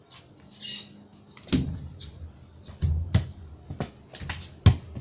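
A football being kicked and bouncing off concrete walls and ground: a string of sharp thuds that starts about one and a half seconds in and comes faster and louder near the end.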